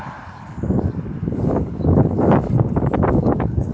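Handling noise on a phone's microphone: a rapid, irregular run of knocks and rubbing as the phone is moved about.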